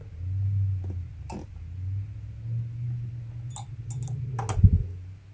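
A few sharp clicks and taps of a screwdriver on servo mounting screws being started into a plastic RC truck chassis, over a low rumble of hands working the parts. The loudest click comes about four and a half seconds in.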